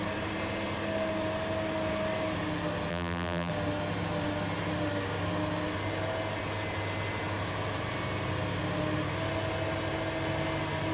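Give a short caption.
CAT 6020B hydraulic mining shovel's diesel engine running steadily as the machine slews around, a low drone whose pitch shifts slightly as it works.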